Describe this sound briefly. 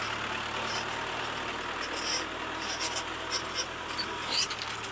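Kubota MU4501 tractor's diesel engine running steadily while it hauls a loaded trailer over a rutted, muddy track.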